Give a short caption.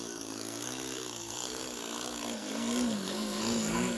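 A radio-controlled model airplane's .80 Magnum glow engine running in flight, its pitch rising and falling again and again as the plane is thrown through aerobatics.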